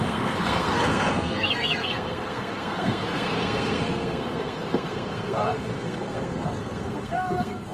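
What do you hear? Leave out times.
Wind buffeting the microphone, with indistinct voices talking in the background.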